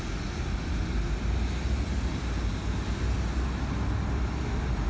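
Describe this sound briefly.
Car driving on a wet road, heard from inside the cabin: steady low engine and tyre rumble.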